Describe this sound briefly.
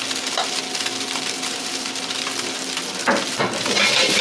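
Egg fried rice stir-fried in a wok over a gas burner.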